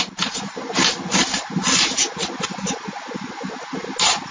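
Kitchen knife chopping an onion on a wooden cutting board: a handful of sharp, irregular taps of the blade on the board, with a quiet gap in the middle.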